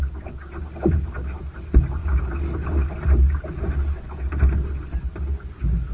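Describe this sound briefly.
A Thistle sailing dinghy under way: wind buffeting the cockpit microphone over the rush of water along the hull, with scattered small knocks.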